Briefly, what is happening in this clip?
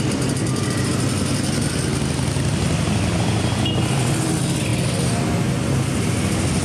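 Many motorcycle engines running at once as a column of bikes rides slowly past in a steady stream.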